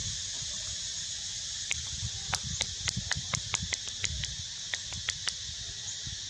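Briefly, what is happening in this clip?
Steady high-pitched drone of forest insects.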